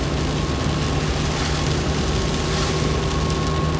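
Car running steadily at road speed, heard from inside: a low engine hum under even tyre and road noise on a rain-wet road.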